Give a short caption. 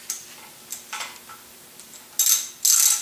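Hand socket ratchet clicking while an oil pan bolt is backed out.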